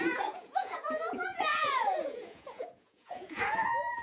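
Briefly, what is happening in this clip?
A group of children's high-pitched voices shouting and chattering over one another in excitement.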